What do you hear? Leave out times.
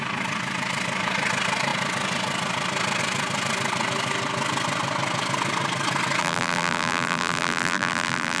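CC201 diesel-electric locomotive hauling a passenger train past: a steady engine drone under the noise of the wheels on the rails.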